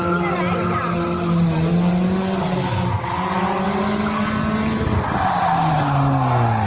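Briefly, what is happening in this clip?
A car engine in a hatchback, revving hard up and down as the car is driven through a cone slalom course.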